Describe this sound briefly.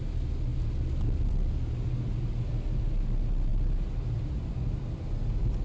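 Steady low rumble of a car driving on a wet road, heard from inside the cabin: engine and tyre noise, with a few faint clicks now and then.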